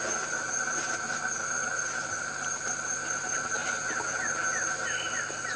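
Tropical rainforest ambience: a steady insect drone at two high pitches. A little over three and a half seconds in comes a quick run of short falling notes.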